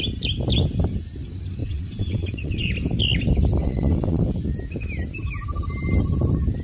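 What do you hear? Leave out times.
Birds chirping in short, falling calls.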